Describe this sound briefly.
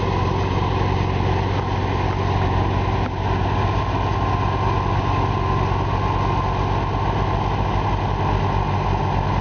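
Diesel engines of Hattat farm tractors running steadily as they pull tillage implements through the soil.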